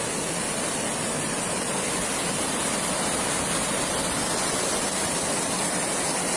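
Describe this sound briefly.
Muddy floodwater rushing and pouring down a street, a loud steady noise of running water.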